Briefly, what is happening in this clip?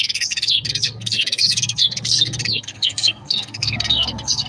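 Finches and other small songbirds chattering: a dense, continuous run of quick high chirps and twitters.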